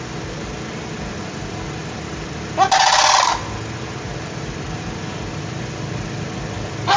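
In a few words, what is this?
crane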